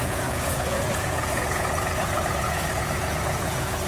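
A boat's engine running steadily at low speed with an even, low throb.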